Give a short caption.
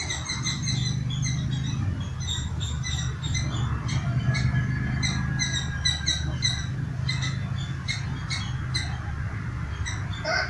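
Birds chirping in short repeated calls.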